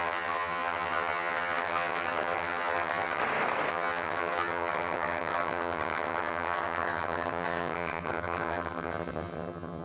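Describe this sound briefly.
Spectators applauding steadily.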